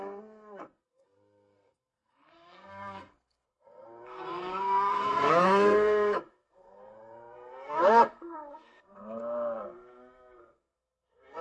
enscherange, cow herd
A herd of cows nearby the street on a big meadow. A short excerpt of the sound of them mooing on a mild windy summer afternoon.
Eine Kuhherde nahe der Straße auf einer großen Wiese. Ein kurzer Auszug aus dem Geräusch von ihrem Muhen an einem milden windigen Sommernachmittag.
Enscherange, troupeau de vaches
Un troupeau de vaches dans une prairie proche de la route. Petit extrait du son de meuglement sur fond d’après-midi d’été doux et venteux.
Luxembourg